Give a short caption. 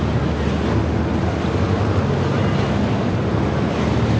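Boat engines running steadily as a motor yacht moves slowly along the river, with water wash and wind on the microphone.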